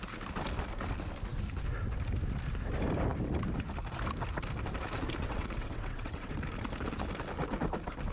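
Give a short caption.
Mountain bike being ridden over rough trail: wind buffeting the bike-mounted or body-worn camera microphone, with tyres rolling over dirt and the bike rattling and knocking over bumps.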